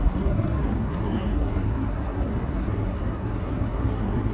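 Steady low rumble of background noise, with a couple of short faint squeaks from a marker writing on a whiteboard.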